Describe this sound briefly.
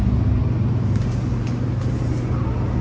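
Steady low rumble of road traffic at a busy city intersection.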